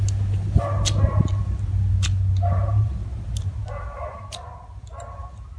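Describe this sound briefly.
Ferro rod (flint and steel) struck again and again with a steel striker to throw sparks onto tinder.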